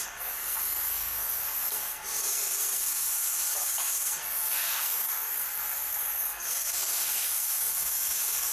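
A snake hissing defensively as it is handled: long, steady hisses repeated about every two seconds, each broken by a brief pause for breath.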